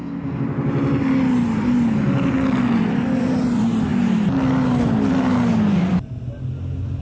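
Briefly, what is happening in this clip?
Caterham Seven race cars passing at speed one after another, each four-cylinder engine note dropping in pitch as it goes by, about eight passes in quick succession.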